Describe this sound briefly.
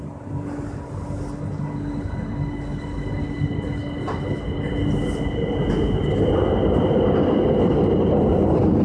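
A Madrid Metro 6000-series train heard from inside the car as it pulls out of a station and accelerates into the tunnel.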